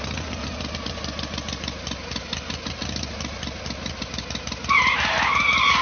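Steady rapid chugging of a small tractor engine, the running sound of a miniature two-wheel walking tractor. Near the end a loud, high, wavering squeal joins it for about a second and a half.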